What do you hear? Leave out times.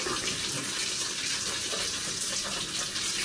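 Handheld shower running hot at strong water pressure, spraying onto a man's head and shoulders as he rinses his hair, with a steady hiss and irregular splashing in a tiled cubicle.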